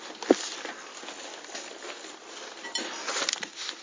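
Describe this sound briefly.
Guinea pigs biting and chewing crisp yellow bell pepper, a constant irregular crunching and crackling, mixed with rustling of paper in the run.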